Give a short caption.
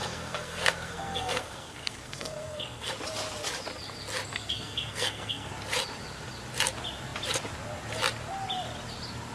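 Birds calling: scattered chirps, a short rapid trill.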